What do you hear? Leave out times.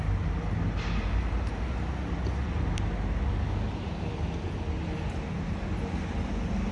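Street traffic: a steady rumble of cars driving along a city boulevard.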